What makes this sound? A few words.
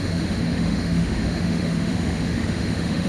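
engine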